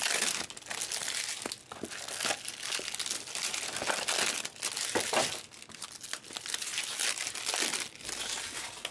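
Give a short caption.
Trading-card pack wrappers crinkling and tearing as packs are ripped open by hand, in irregular rustling bursts with sharp crackles.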